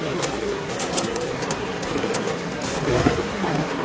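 Raw shrimp being peeled by hand on a plastic cutting board: small crackling clicks of the shells breaking, over a steady background hiss with a faint hum. About three seconds in there is a short fuller clatter as the board and shrimp are handled.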